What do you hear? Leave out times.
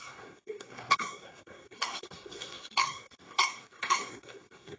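Squeaky plush toy squeezed again and again.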